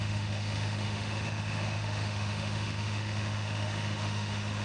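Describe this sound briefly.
Antique Minneapolis-Moline tractor engine running at a steady, unchanging pitch under load as it pulls a weight-transfer sled.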